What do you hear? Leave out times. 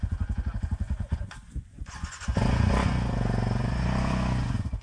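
Sport quad (ATV) engine idling with an even beat.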